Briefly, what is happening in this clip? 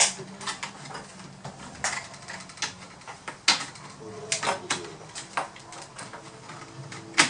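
Irregular plastic clicks, taps and knocks from a Lenovo B50-80 laptop's palmrest and chassis being handled and worked at.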